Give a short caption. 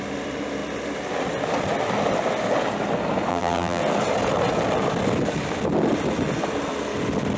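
Bobcat S570 skid steer's 2.4-litre four-cylinder diesel engine running steadily.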